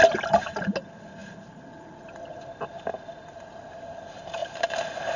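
Splashing and sloshing in shallow water, loudest in a sudden burst near the start, then quieter with a few sharp knocks. Near the end a skimboard slides across the shallows, throwing spray.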